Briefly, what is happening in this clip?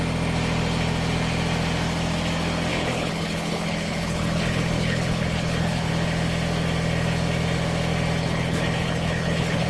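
Kubota BX25D compact tractor's three-cylinder diesel engine running steadily at idle.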